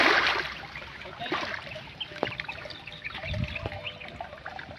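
A splash as a wet nylon fishing net is hauled out of the pond, then water trickling and dripping off the mesh with small rustles, and a dull thump about three and a half seconds in.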